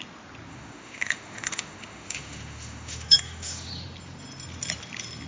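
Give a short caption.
Cats eating from shallow metal dishes: chewing and lapping, with many small clinks and ticks of the dishes.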